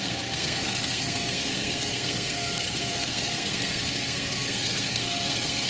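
Heavy rain falling steadily on pavement and grass: an even, unbroken hiss.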